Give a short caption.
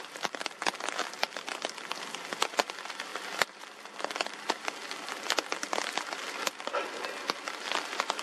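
Steady rain falling, with dense irregular clicks of drops hitting a nearby surface.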